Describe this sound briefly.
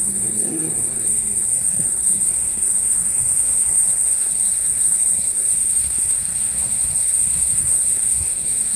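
A steady, high-pitched insect drone of crickets or cicadas, unbroken and even throughout.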